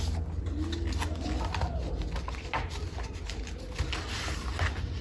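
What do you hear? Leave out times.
Paper workbook pages being handled and fitted onto the open rings of a Five Star Flex Notebinder: soft paper rustling with scattered light clicks and taps.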